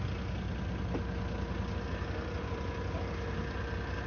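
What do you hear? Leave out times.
A combustion engine running steadily at idle, an even low pulsing with a few faint steady tones above it.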